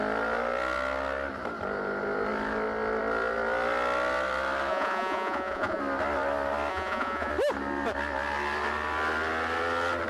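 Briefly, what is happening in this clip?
CFMoto 400NK parallel-twin motorcycle engine under way in traffic, its note rising and falling with throttle and speed.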